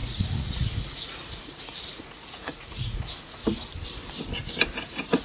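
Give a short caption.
Metal fork clicking and scraping on a ceramic plate as French toast is cut and picked up, a handful of sharp irregular clicks. Birds chirp in the background throughout.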